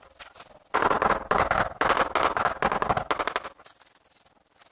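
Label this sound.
mallet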